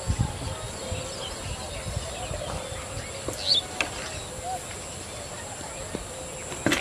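Outdoor rural background: faint scattered bird chirps over a steady high-pitched whine, with soft low thumps and a sharp click just before the end.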